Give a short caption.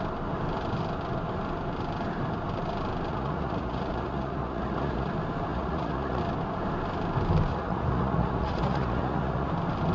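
Semi truck's diesel engine running steadily at highway cruise, with tyre and wind noise, heard from inside the cab.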